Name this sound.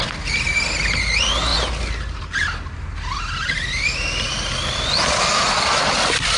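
RC car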